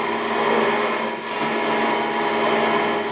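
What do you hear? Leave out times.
Steady hum and noise of a railway station platform, played through a television speaker.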